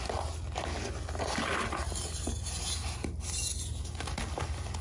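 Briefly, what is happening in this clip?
Hands crumbling powdery reformed chalk and squeezing crunchy clumps of baking soda: soft crunching and crackling with a few sharp snaps, over a steady low hum.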